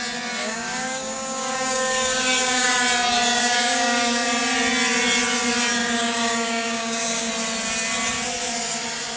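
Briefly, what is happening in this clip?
Several racing scooters' small two-stroke engines whining around the circuit.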